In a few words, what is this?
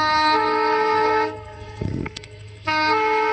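train horn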